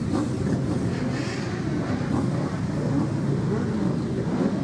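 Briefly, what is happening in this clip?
A large group of motorcycle engines running together, idling with revs rising and falling one over another.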